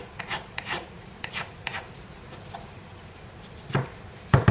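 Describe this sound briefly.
Black Bakelite telephone cap rubbed in short strokes against a coarse abrasive block, a scraping sound with stretches of steady rubbing.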